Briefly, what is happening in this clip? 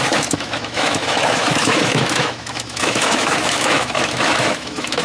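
Rummaging for a drink: plastic bags and bottles rustling and crinkling, with irregular clicks and knocks.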